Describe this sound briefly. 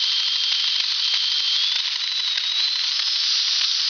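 Audio output of a homemade RC-tuned regenerative long-wave receiver: a loud, steady hiss of receiver noise.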